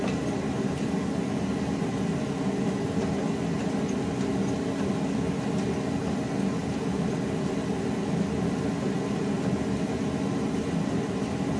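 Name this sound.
machine hum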